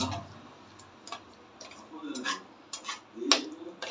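Perforated steel skimmer spoon scraping and knocking against the inside of a metal pressure cooker while thick tomato and mint masala is stirred, giving about half a dozen irregular clicks and scrapes.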